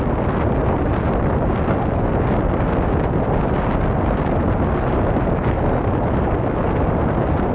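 Loud, steady wind noise buffeting the microphone of an action camera moving along a road.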